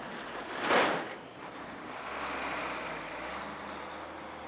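Box truck engine running as the truck pulls away, after a loud, short rush of noise about a second in.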